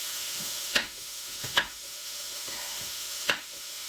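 Ribs and garlic sizzling steadily in a frying pan, with chopped frozen cauliflower just added. Three sharp knocks come through the sizzle, about one, two and three and a half seconds in.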